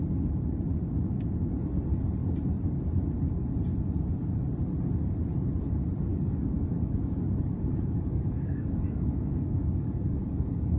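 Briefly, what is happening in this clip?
Steady low rumble of an Airbus A330-300's jet engines and rushing air, heard from inside the passenger cabin shortly after takeoff.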